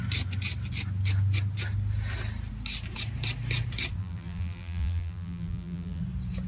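Small hand wire brush scrubbing dirt off a small brake part in quick scraping strokes, several a second, in bursts with a pause of about two seconds in the middle.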